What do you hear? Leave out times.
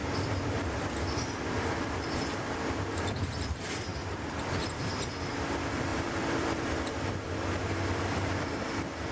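Volvo double-decker bus cruising at steady speed, heard from inside the cabin: a continuous engine drone and road and tyre noise, with cabin rattles.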